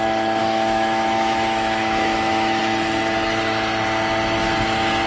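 Steady machine motor hum at an unchanging pitch, heard from inside an inflatable water-walking ball.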